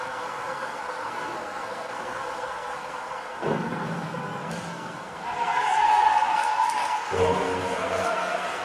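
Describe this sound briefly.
Steady hum of an indoor pool hall.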